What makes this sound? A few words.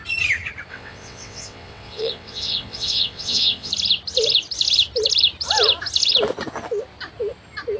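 francolin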